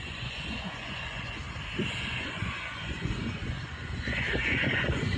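Embraer Phenom 300 business jet's twin turbofan engines running with a steady whine as it taxis and turns onto the runway, growing louder about four seconds in.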